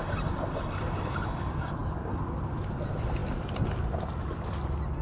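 Wind buffeting the microphone: a steady low rumble with no distinct events.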